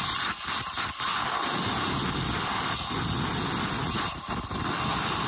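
Compressed-air blow gun blasting air down into a spark plug well to clear out debris before the plug is removed. A loud, steady hiss with a few brief dips, cutting off suddenly near the end.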